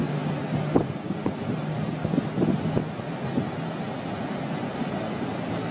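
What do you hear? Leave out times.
Motorboat engine running steadily under the rush of its churning wake, with wind buffeting the microphone.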